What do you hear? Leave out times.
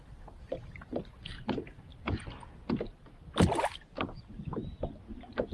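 Hooked peacock bass thrashing at the surface beside a kayak.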